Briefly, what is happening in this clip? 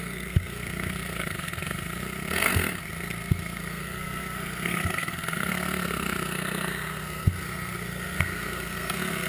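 Dirt bike engines.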